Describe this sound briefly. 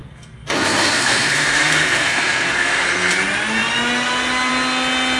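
Electric mixer grinder with a small steel jar grinding a masala paste. A few clicks as the jar and lid are handled.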